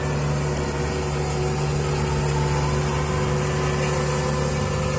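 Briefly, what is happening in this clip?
An engine running steadily at an even speed, loud and close, with no rise or fall in pitch.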